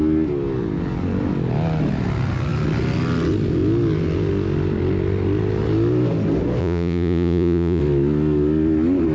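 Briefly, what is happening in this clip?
Honda XR100R's air-cooled four-stroke single-cylinder engine heard up close from the bike, revving up and dropping back over and over as the rider accelerates, shifts and backs off through the corners and straights of a motocross track.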